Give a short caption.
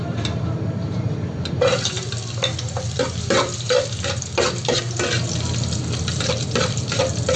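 Chopped onion and garlic sizzling in hot oil in an aluminium pot.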